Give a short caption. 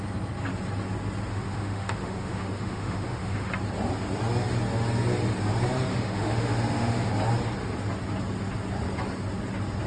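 Fisher & Paykel ED55NZ clothes dryer running with a steady low motor hum as its drum tumbles a load of laundry.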